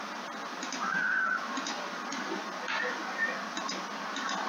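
A few faint, sparse computer-mouse clicks against a quiet room, two of them sharper, at the start and about three seconds in.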